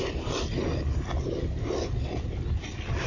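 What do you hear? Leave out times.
Dry leaf litter rustling and crunching in quick small crackles as a macaque forages on the ground and handles food, over a steady low rumble.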